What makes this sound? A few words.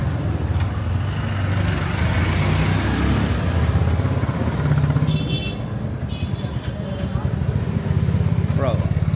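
motorcycle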